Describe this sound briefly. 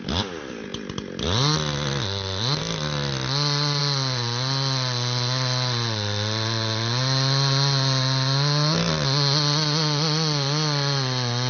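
Husqvarna 254XP two-stroke chainsaw, muffler-modded, running at full throttle through an ash log, its pitch wavering as the chain loads in the cut.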